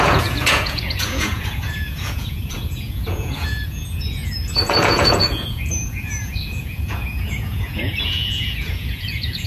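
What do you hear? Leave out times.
Metal roof panels being fitted.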